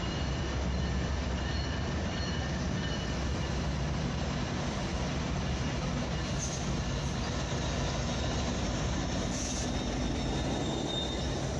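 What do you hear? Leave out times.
GO Transit diesel commuter train, a locomotive hauling bilevel coaches, passing close by: a steady loud rumble of engine and wheels on rail, with faint high squeals from the wheels.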